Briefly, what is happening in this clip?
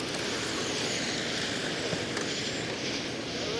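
Electric RC late model race cars with 17.5-turn brushless motors lapping a dirt oval: a steady mix of motor whine and running noise, with faint high whines rising and falling as cars pass.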